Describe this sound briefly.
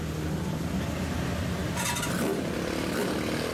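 Vehicle exhaust drone from old lowered cars pulling away at close range and a kaido-racer motorcycle idling beside them.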